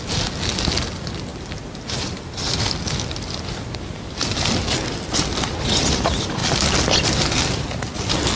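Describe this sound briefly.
Footsteps through leaf litter on a forest floor: irregular faint rustles of leaves underfoot.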